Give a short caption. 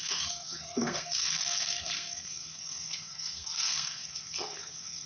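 Coconut milk squeezed from a plastic bag into a pan of simmering curry.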